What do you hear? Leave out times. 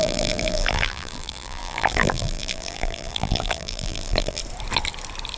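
Underwater handling of a speared dentex.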